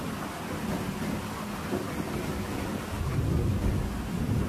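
Heavy hail and rain falling steadily in a storm, with a low rumble underneath that swells about two and a half to three and a half seconds in.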